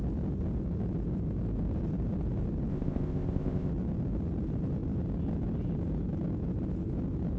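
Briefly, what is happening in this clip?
Boeing 737 airliner's jet engines running steadily, heard inside the cabin as a loud, even low rumble with no change in pitch.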